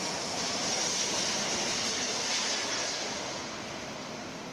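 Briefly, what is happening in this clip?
Boeing 777-200ER jetliner passing low on final approach.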